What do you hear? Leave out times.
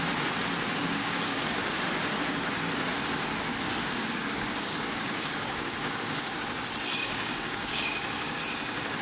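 Ten-head, nine-needle Butterfly embroidery machine running steadily as it stitches garments.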